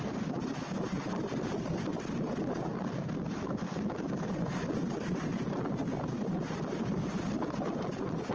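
Wind blowing across the Nikon Coolpix P900's built-in microphone: a loud, steady rush with no breaks.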